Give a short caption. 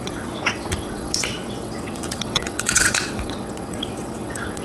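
Eating crab by hand: the shell of a crab cooked in coconut milk cracking and snapping as it is picked apart, with chewing.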